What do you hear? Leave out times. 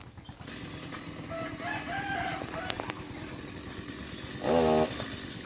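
Chainsaw idling, revved briefly.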